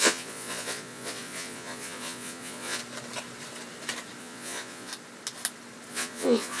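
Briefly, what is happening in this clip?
Plastic blister pack on a cardboard backing card being torn open by hand: irregular crinkling, crackling and tearing.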